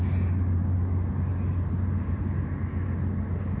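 A low, steady rumble with nothing else distinct in it.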